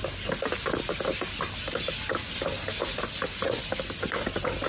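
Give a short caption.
Chickens pecking feed, a fast, irregular patter of beak taps on the ground and grain.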